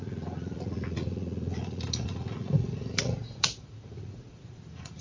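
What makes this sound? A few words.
motor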